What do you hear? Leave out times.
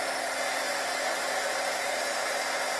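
Handheld heat gun blowing hot air steadily to melt crayon wax on the piece, with a faint steady whine.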